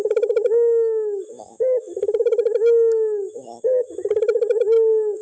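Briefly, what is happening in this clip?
Male puter (Barbary dove) cooing.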